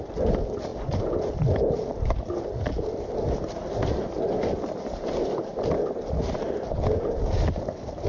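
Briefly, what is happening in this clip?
Walking footsteps shuffling through fallen leaves on a rocky trail, with a steady run of knocks and rustles as a hand-carried camera jostles at walking pace.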